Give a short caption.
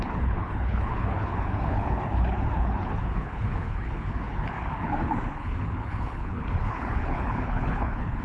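City street traffic: cars passing on the road, the noise swelling several times as vehicles go by, over a steady low rumble.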